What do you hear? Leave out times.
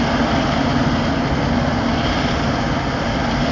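Claas Jaguar 870 self-propelled forage harvester running under load while chopping maize. A steady engine-and-machinery drone with a strong low hum fades gradually as the machine moves away.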